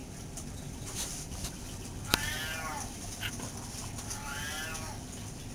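Domestic cat meowing twice, two drawn-out meows each just under a second long, rising then falling in pitch. A sharp click comes just as the first meow begins.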